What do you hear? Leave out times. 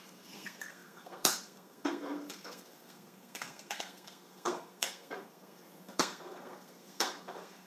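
Plastic toy capsules clicking and knocking as they are handled and twisted open by hand, about a dozen sharp irregular clicks with a few softer rattles between them.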